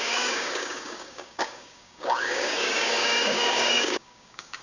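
Handheld electric mixer whipping egg whites in a stainless steel bowl, re-beating a meringue that has turned a little watery. It runs in two bursts of about two seconds each, the whine rising as the motor spins up each time. The first burst fades off, and the second cuts off suddenly.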